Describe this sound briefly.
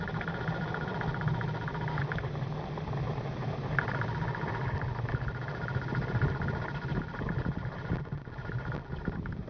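Muffled underwater noise picked up by a submerged camera.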